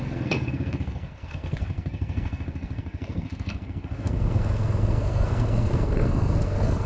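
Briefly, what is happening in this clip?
Motorcycle engine running as the bike pulls away and rides slowly on a gravel lane.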